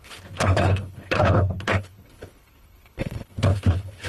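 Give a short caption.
Rubbing and scraping as a whole sturgeon is wiped down with a cloth on a wooden table, coming in scattered bouts.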